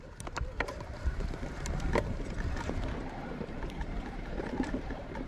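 Electric mountain bike riding down a wet, muddy dirt trail: a steady rumble of tyres rolling through soft mud, broken by irregular sharp clicks and knocks from the bike rattling over the ground.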